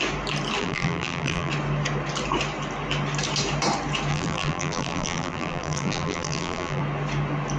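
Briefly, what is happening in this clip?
Close-miked eating of panta bhat, rice soaked in water, by hand: wet squishing and dripping as fingers scoop the rice from its water, with chewing and lip smacks in many short clicks. A steady low hum runs underneath.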